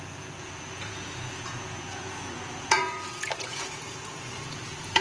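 A spatula stirring thin broth in a cooking pot, the liquid swishing, with a steady low hum underneath. The spatula knocks sharply against the pot about three seconds in and again near the end.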